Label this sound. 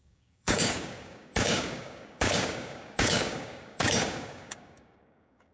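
shotgun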